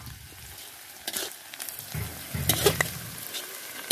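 Metal spatula stirring and scraping onions, garlic, green chillies and whole spices as they sizzle in hot oil in a large metal karahi. Several sharp scrapes of the spatula against the pan sound over the steady sizzle.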